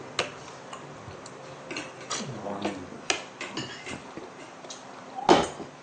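Scattered small clicks and knocks of eating at a table: pieces of fried chicken being picked apart by hand and eaten, with light taps against the dishes. One louder knock comes about five seconds in.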